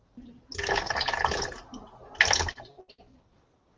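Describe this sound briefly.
Hot water poured in short runs into a plastic container on a kitchen scale, splashing and dripping with scattered small clicks, while coconut milk is thinned and weighed.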